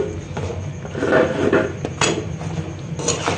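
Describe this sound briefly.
Slotted metal spoon stirring and knocking against a metal kadhai, turning fried mathri through thick sugar syrup.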